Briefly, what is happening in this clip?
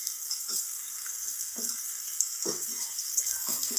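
Onions frying in hot oil in a small aluminium pan for a tadka: a steady sizzle with scattered crackles and pops.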